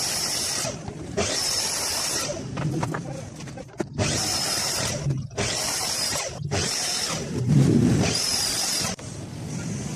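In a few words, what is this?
miter saw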